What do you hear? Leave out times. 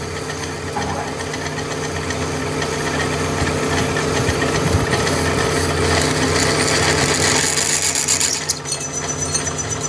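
Metal lathe running, a twist drill in the tailstock boring into a spinning metal workpiece held in a three-jaw chuck: steady machine hum with the noise of the drill cutting.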